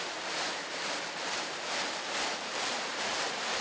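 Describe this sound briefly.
Full-body costumes covered in hundreds of empty aluminium drink cans clattering and rattling as the wearers move.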